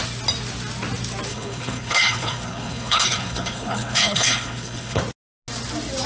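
Diner kitchen at work: a steady low hum with frying on a flat-top griddle, broken by several sharp clinks and clatters of metal utensils and dishes about a second apart. The sound cuts out briefly near the end.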